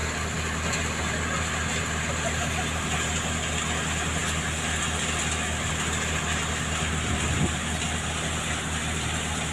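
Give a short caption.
Tractor-driven cutter thresher running: a steady low engine hum under dense, even machine noise.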